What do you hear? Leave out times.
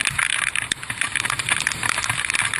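Rushing wind buffeting a GoPro action camera's microphone in the airflow of a skydive, a steady noisy rush full of small crackles.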